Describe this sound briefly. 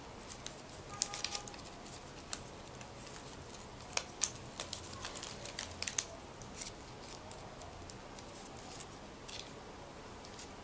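Sheet of paper being worked by hand.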